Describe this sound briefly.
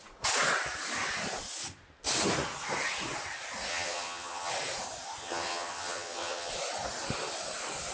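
Gravity-feed paint spray gun hissing as compressed air atomises paint onto a car door.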